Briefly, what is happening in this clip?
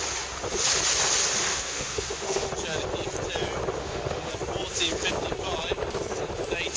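Strong wind buffeting the microphone on a sailing yacht in rough, wet weather, with sea and waves rushing around the boat.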